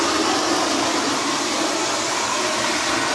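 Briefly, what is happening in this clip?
Commercial flushometer toilet being flushed. A clunk as the chrome flush valve's handle is pushed.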